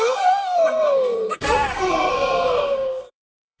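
A person's voice letting out two long, drawn-out cries one after the other, each sliding down in pitch, with a low rumble under the second. The voice cuts off suddenly shortly before the end.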